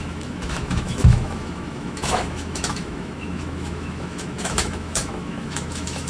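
A cardboard box of baseball trading cards set down on a table with one low thump about a second in, followed by a few light clicks and rustles of handling, over a low steady hum.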